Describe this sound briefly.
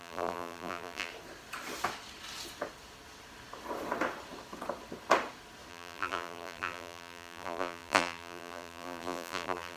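Hands handling computer cables and hardware.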